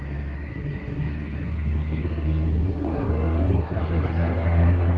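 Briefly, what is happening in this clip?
DB Regio Talent diesel multiple unit approaching and passing over a level crossing.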